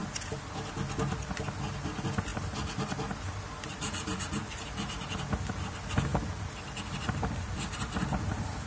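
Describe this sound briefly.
Coin scraping the scratch-off coating of a scratchcard, heard faintly in a few short bursts of fine, rapid scratching.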